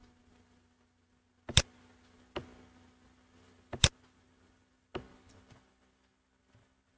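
Computer mouse clicking: four sharp clicks a second or so apart, over a faint steady hum.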